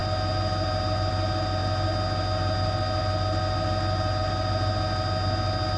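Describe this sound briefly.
Steady hum made of several constant tones, low and high together, over a faint hiss, unchanging throughout.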